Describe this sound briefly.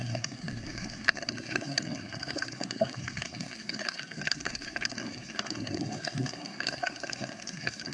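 Underwater coral reef soundscape: a dense, steady crackle of countless tiny clicks over a hiss of water.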